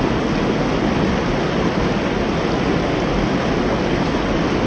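Steady rushing of a small creek's running water.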